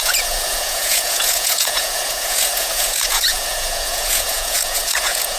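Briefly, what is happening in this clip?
Knife cutting slices from a leek.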